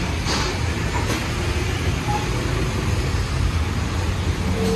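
Steady low rumble of street traffic, with motor scooters passing; near the end a vehicle engine note comes in and grows louder.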